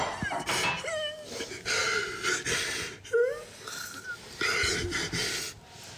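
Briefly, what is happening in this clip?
Breathy, wheezing vocal sounds and gasps, broken by short squeaky whines that bend up and down in pitch.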